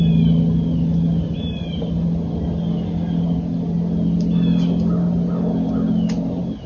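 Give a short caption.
Woodland ambience.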